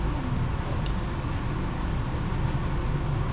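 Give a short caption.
A steady low rumble, with a few faint light clicks as the battery charger's clamp leads are handled.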